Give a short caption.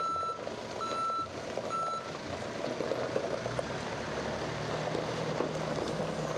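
Caterpillar TH407 telehandler's diesel engine running and revving as it manoeuvres.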